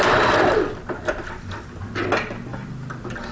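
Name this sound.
sewing machine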